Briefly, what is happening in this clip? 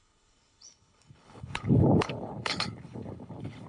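Splitting firewood with a short-handled sledge hammer and a cast-iron kindling splitter: sharp hammer blows on wood, many with a metallic ring, with wood cracking and split pieces dropping. A run of blows opens the clip.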